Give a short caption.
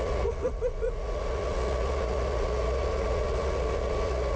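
Steady drone of the idling tractor and John Deere planter machinery, with a low hum and a constant higher whine that do not change.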